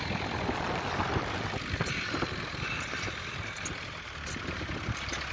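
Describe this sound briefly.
Engine of a homemade 4x4 tractor running as its front-loader grapple bucket digs out and lifts a shrub.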